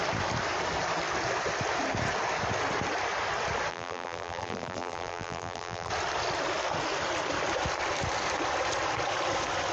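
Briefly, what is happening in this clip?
Shallow stream of water flowing over stones: a steady, even rush of water, with a few brief clicks now and then.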